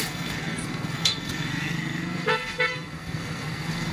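Street traffic running steadily, with a vehicle horn giving two short toots in quick succession about two and a half seconds in.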